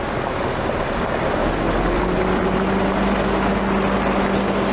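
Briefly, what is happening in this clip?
Caterpillar C7 diesel engine of a Freightliner M2 water truck running as the truck drives, under the steady hiss of water spraying from its spray heads.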